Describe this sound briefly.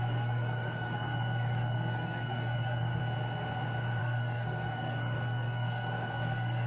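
Steady idling hum of a Tupolev Tu-134B-3 jet airliner, heard inside the cabin while the aircraft stands still.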